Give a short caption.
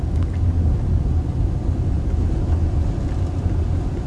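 A car driving along a paved street, heard from inside the cabin: a steady low rumble of engine and tyres.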